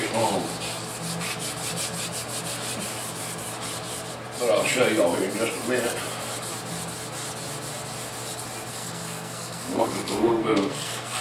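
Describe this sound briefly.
Sandpaper rubbed by hand over a freshly painted truck door, color sanding Rust-Oleum paint to knock down orange peel.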